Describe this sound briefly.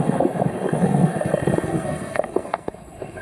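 Water sloshing and gurgling around a camera held underwater, with many irregular clicks and knocks from the camera being handled.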